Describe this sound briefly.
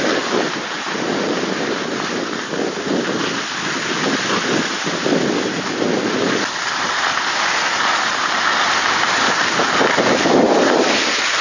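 Wind rushing over the microphone and skis scraping on snow during a downhill ski run.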